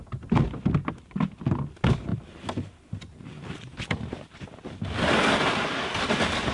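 Knocks and thunks from a plastic tote and pull-sled being handled and packed. About four and a half seconds in, a steady scraping hiss starts as the plastic sled is dragged over the firm, frozen snow of the trail.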